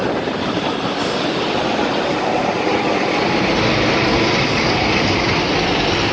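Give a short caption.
Road traffic.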